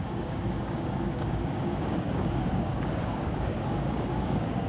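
Steady engine and road noise of a moving car, heard from inside the cabin: an even low rumble.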